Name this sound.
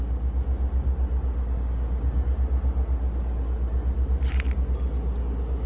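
engine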